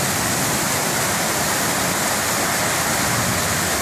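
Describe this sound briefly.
Heavy rain falling in a steady downpour during a thunderstorm.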